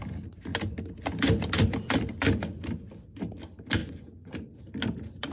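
Whirlpool top-load washer with an old-style agitator running and rattling: an uneven string of knocks and clunks over a low steady hum. The owner suspects the pump.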